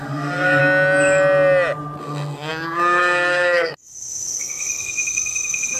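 Cow mooing twice, two long calls that each drop in pitch at the end. Just after the second call the sound cuts off suddenly, giving way to a steady high-pitched tone.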